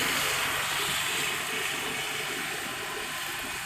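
Steady engine and road noise heard from inside a small Hyundai hatchback as it is driven along a city road.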